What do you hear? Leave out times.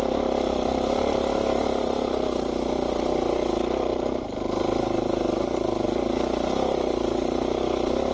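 A Suzuki DR-Z400's single-cylinder four-stroke engine chugs at low revs.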